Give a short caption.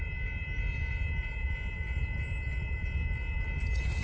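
Approaching Union Pacific freight locomotive hauling a double-stack container train.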